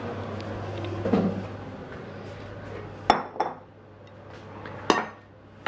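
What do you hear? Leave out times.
Scattered knife and dish taps.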